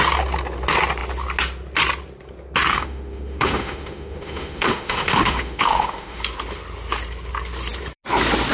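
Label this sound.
bamboo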